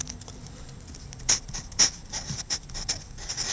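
Marker pen writing a short word on paper: a quiet start, then a run of short scratching strokes from about a second in.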